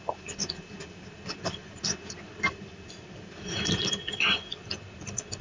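Eating by hand: fingers mixing and picking up rice and dal on a plate, with soft chewing and mouth clicks, and a louder, noisier stretch about three and a half seconds in.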